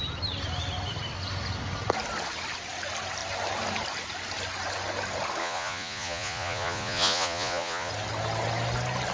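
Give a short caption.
Shallow stream flowing over stones with a steady trickling rush, with a few light knocks scattered through it.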